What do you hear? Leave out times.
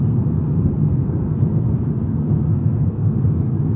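Steady low drone of an Airbus A350-900's Rolls-Royce Trent XWB engines and rushing airflow, heard inside the passenger cabin as the jet reaches cruise.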